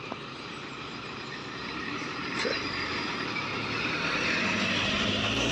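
Toyota HiAce minibus approaching at speed. Its engine and tyre noise grow steadily louder as it nears.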